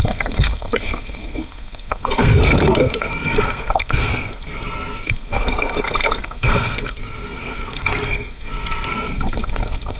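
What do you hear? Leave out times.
Water rushing and bubbling around a diver's camera as it goes under the surface, heard muffled underwater.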